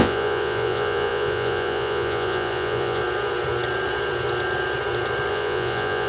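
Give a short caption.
Electric tilt-head stand mixer running steadily at low speed, its motor giving an even whine as it beats thick cake batter in a steel bowl.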